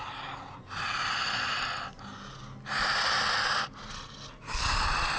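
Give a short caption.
Acted, labored, rattling breathing.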